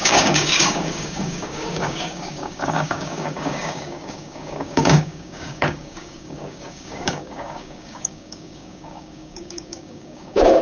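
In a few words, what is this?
paper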